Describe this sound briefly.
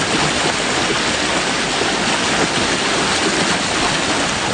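Steady, loud rush of water pouring over a weir edge into a churning, foaming pool, the channel swollen with snowmelt floodwater.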